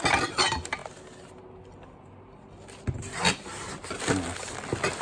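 Crumpled newspaper wrapping rustling and dishes knocking and clinking as hands rummage through a packed cardboard box. There is a quieter pause of about two seconds in the middle, then several separate knocks.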